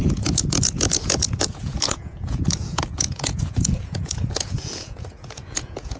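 Snowboard scraping and chattering over icy, hard-packed snow, with many sharp irregular clicks over a heavy rumble of wind on the microphone. The rumble fades in the last couple of seconds.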